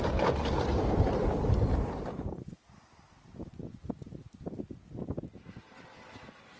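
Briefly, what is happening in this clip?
Natural sound at an active lava flow: a dense rushing rumble with crackling, like wind on the microphone over the flow.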